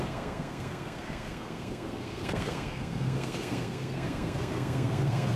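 Twin outboard motors of a center-console fishing boat running at speed, with water rushing off the hull and wind on the microphone, getting louder toward the end as the boat nears. A single sharp slap comes about two seconds in.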